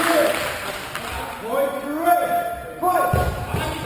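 Indistinct voices calling out, echoing in a large sports hall, with low thumps near the end.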